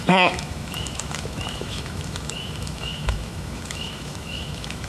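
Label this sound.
animal call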